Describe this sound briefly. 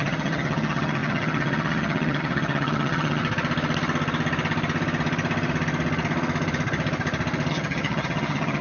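Engine of a motorized outrigger boat (bangka) running steadily under way, a loud, fast, even chugging with no change in speed.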